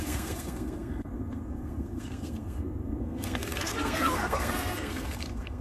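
Nylon tent fabric and a down sleeping bag rustling and scraping as someone settles into a small tent, with a scratchier stretch a little after the middle. Under it a steady low background rumble.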